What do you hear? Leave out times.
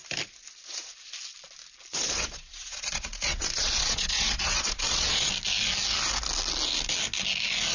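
Velcro strips being pulled apart one after another: a continuous ripping with short breaks between pulls.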